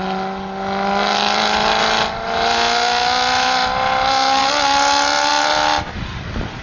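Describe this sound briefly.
BMW M3 engine and exhaust under hard acceleration, heard from outside the car.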